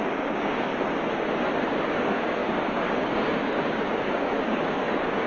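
A steady, even rushing noise with no distinct tones or rhythm.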